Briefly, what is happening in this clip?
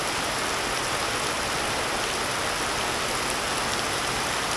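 Heavy rain falling steadily, a continuous hiss.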